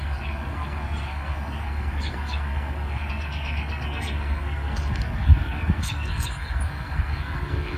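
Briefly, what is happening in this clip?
Small songbirds chirping and singing in short calls and trills over a steady low rumble. A single sharp thump sounds late on.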